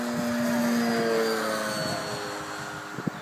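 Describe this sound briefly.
Radio-controlled plane's electric motor and propeller whining overhead.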